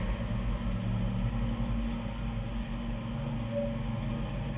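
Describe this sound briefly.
Kenworth dump truck's diesel engine running steadily as the loaded truck pulls away.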